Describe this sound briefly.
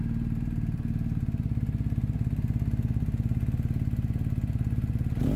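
BMW R 1250 GS boxer-twin engine breathing through an Akrapovic slip-on silencer, idling steadily.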